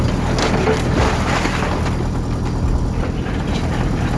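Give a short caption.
JCB 3CX backhoe loader's diesel engine running steadily while the backhoe bucket digs and drags through a heap of broken bricks and timber, with irregular clattering knocks of rubble scraping and tumbling.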